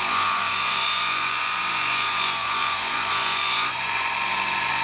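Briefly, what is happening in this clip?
Electric bench polisher running steadily with a cloth buffing wheel, with a steady low motor hum.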